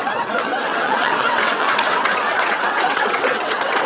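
Comedy club audience laughing steadily, with scattered clapping throughout.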